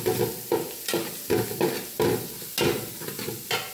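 Metal spatula scraping and stirring crushed ginger and garlic frying in oil in a large metal pan: about ten quick, irregular scrapes over a light sizzle, stopping near the end.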